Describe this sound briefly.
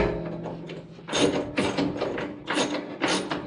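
Hand socket ratchet clicking in quick runs as a bolt is ratcheted in.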